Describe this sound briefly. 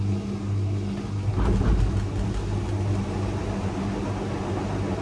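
AEG Lavamat 76850 front-loading washing machine in its final spin: the drum turns the laundry with a steady low motor hum.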